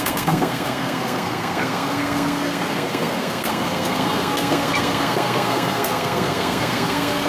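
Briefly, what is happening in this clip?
Hydraulic rescue tool (jaws of life) at work on a crashed car's door, its engine-driven pump running steadily.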